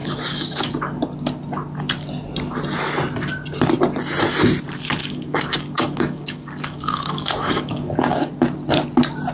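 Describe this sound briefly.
Several people biting into and chewing crispy deep-fried chicken wings close to the microphone.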